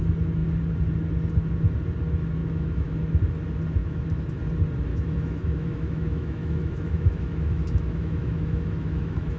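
Jet airliner cabin noise while taxiing: a steady low rumble with a constant engine hum at taxi power.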